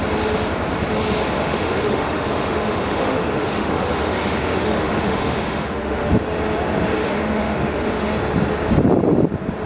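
Steady machinery roar with a constant low hum from a warship's funnel and ventilation while she lies alongside. Near the end, louder irregular low rumbles break in over it.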